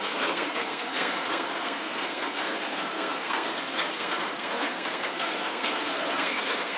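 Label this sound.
wood fire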